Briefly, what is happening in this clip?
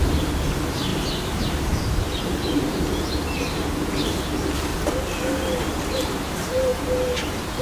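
Small birds chirping on and off.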